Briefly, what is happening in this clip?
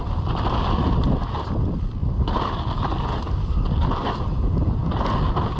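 Mountain bike ridden fast down a dirt jump trail.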